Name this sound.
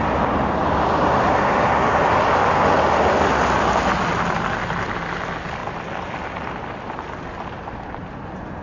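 vehicle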